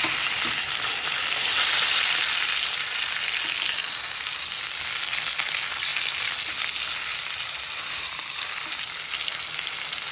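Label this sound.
frying steak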